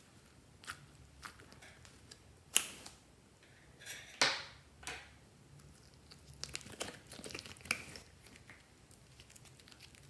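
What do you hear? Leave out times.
Small objects being handled on a table: a series of sharp taps and knocks.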